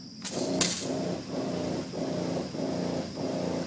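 A 15-gallon sprayer's pump and hand wand starting to spray: a brief burst of hiss as the spray opens, then a rough pump hum that pulses about twice a second.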